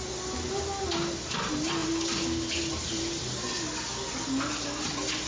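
Kitchen tap running into a sink while a utensil is rinsed out, with a handful of sharp knocks and clinks against the sink between about a half and two and a half seconds in.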